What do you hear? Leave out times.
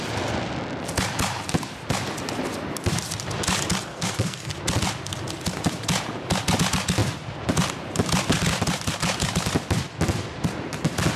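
Finale barrage of professional aerial fireworks shells: a dense run of rapid, overlapping bangs with barely a gap between them.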